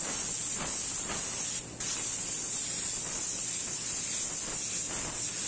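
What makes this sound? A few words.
airbrush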